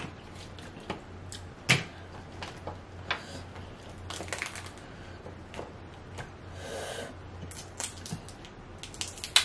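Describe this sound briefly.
Crawfish and king crab shells cracked and peeled by hand close to the microphone: irregular sharp cracks, snaps and clicks, a few much louder than the rest.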